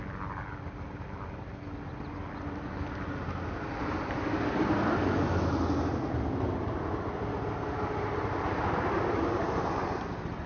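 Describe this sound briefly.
Outdoor engine noise.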